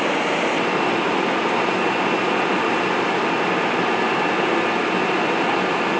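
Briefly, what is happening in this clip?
Steady rushing noise of fire apparatus at work: aerial-ladder master streams spraying water onto the burning building, mixed with the fire engines running their pumps. A thin, steady high whine sits over it.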